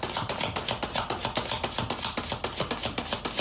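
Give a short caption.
A tarot deck being shuffled by hand.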